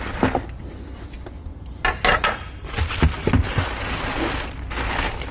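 Unpacking noises: several short knocks and clicks as a wall bracket and parts are set down on a stainless-steel workbench, then a stretch of rustling packaging.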